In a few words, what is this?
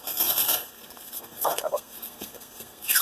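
masking tape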